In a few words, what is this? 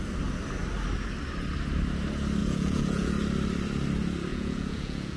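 road traffic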